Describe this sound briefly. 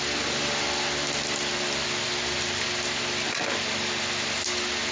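Fingers picking and tearing cooked meat over a ceramic plate and dipping bowl, giving about five short sharp clicks and taps.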